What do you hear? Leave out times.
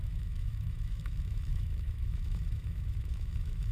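Low rumble from inside a moving cable car cabin, growing steadily louder.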